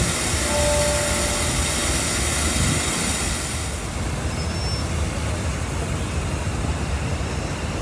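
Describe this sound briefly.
A steady high hiss over a low rumble of city noise.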